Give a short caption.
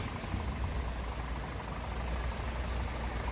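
Scania R tractor unit's engine idling steadily.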